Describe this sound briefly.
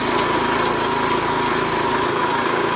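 Homemade auger branch chipper running steadily, driven by a small engine through a reduction gearbox.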